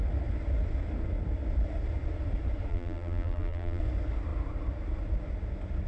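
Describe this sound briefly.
Rocket Racer landing: a steady low rumble of wind and airflow.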